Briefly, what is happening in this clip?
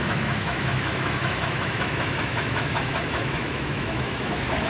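Engine running steadily with a low rumble.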